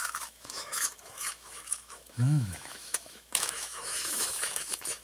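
Crunching and chewing of pan-fried, crispy-coated chicken nuggets being eaten. There is a short hum from the eater about two and a half seconds in.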